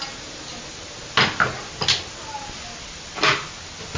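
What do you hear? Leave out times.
A metal spoon stirring in a glass cup.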